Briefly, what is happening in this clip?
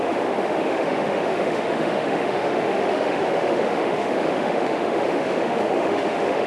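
Steady, even rushing of water along a river shore, with a few faint ticks scattered through it.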